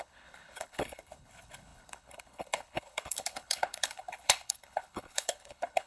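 Wire twist ties being untwisted from a cardboard packaging insert with a clear plastic window: irregular sharp clicks and light crinkling of the cardboard and plastic, sparse at first and coming thick and fast after about three seconds.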